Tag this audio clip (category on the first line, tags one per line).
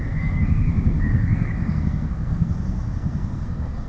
Soundscapes > Nature
meadow
natural-soundscape
nature
phenological-recording
soundscape